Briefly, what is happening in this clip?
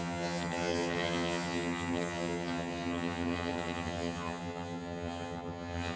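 Double-stack intermodal freight train rolling past, its steel wheels running on the rails. The sound grows gradually quieter as the last container cars move away.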